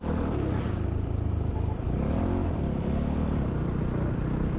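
Motorcycle engine running steadily while riding along a road, heard from the bike itself, its pitch rising and falling slightly about halfway through. The sound cuts in after a very short gap just after the start.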